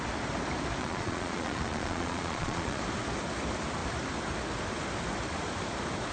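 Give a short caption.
Small mountain creek cascading over rocks: a steady rush of water.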